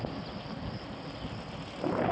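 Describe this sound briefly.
Wind rushing over the camera microphone on a moving bicycle, mixed with the rumble of its tyres on the path.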